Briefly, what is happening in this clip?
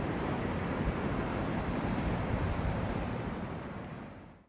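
Railway sound in two parts.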